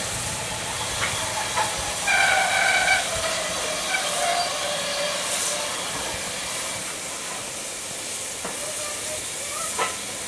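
Steam locomotive 53809, an S&DJR 7F 2-8-0, hissing steadily with escaping steam, with a few brief high-pitched squeals about two and a half seconds in.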